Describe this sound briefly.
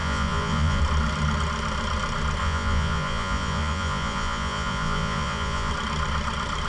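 Cessna 172 Skyhawk's piston engine and propeller droning steadily at approach power on final approach.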